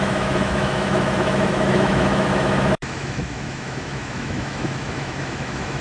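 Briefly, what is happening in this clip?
Diesel locomotive engines running steadily, a low steady engine hum with a few held tones.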